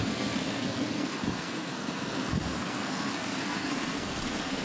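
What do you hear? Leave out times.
Hurricane-force wind gusting, with a howling from above through the trees and wires and wind buffeting the microphone.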